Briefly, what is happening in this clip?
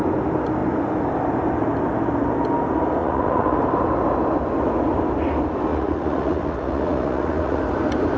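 Jet airliner engines running, a steady rumble with a low hum under it and a faint higher tone that drifts slightly in pitch.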